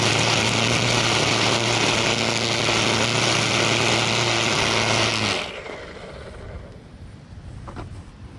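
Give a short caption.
Battery-powered Husqvarna 325iLK string trimmer running steadily at full speed with .080 square trimmer line, edging grass along a concrete curb: a constant motor hum under the hiss of the spinning line cutting grass and striking the concrete edge.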